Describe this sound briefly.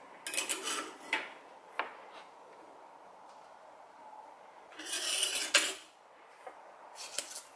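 Birch plywood parts of a lathe steady rest being handled and set down by hand: a series of irregular wooden knocks and clatters, with a longer, louder scraping rustle late on.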